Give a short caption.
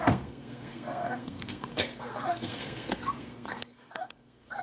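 Five-week-old puppies whimpering and yipping: many short, high, wavering calls one after another.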